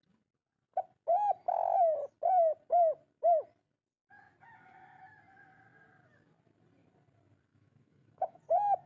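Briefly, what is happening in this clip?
Spotted dove cooing in repeated phrases of short, arching coos, the third coo in each drawn out longer.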